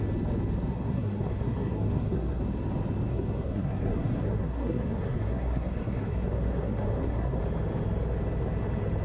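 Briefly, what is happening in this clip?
A turbine tour helicopter's rotor and engine running steadily, heard from inside the cabin while it hover-taxis just above the apron. A low rotor beat sits under a thin turbine whine.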